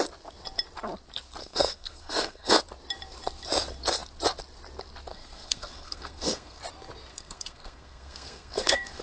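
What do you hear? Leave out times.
A person slurping noodles and broth and chewing, in a series of short wet slurps.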